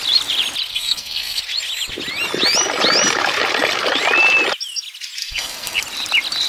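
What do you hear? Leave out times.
Many small birds chirping and singing in quick short rising and falling calls, broken off by a few abrupt cuts.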